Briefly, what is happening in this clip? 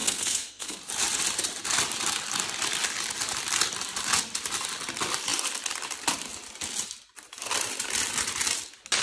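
Hands unpacking a gift, rustling and crinkling a paper gift bag, tissue paper and plastic bubble wrap around ceramic plates, with a few brief pauses.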